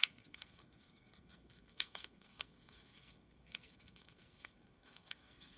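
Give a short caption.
Sheet of paper being folded and creased by hand: faint, scattered crinkles and soft crisp ticks as the sides are pressed in.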